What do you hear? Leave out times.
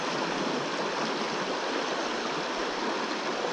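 Shallow river water running over a gravel riffle right by the microphone: a steady rushing and babbling.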